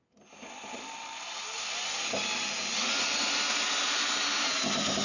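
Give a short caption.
Cordless drill-driver running a mounting bolt into the back of a TV to fasten a wall-mount bracket. A few small clicks come first.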